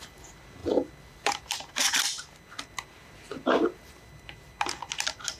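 12-gauge shotshells being pushed into the magazine tube of a Tokarev TX3 pump shotgun: a series of sharp plastic-and-metal clicks and clacks as each shell snaps past the shell latch, with a few soft knocks of handling.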